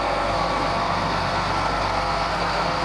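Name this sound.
truck engine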